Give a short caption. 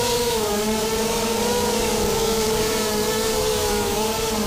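FPV racing miniquad's brushless motors and propellers whining loudly as it flies.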